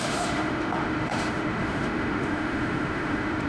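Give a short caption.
A metal spoon clinking and scraping against an aluminium tray of sugar as sugar is spooned over a candy-coated apple: several sharp clinks.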